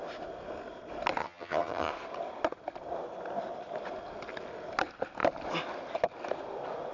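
Skateboard wheels rolling over concrete with a steady rumble, broken by several sharp clacks spread through the ride.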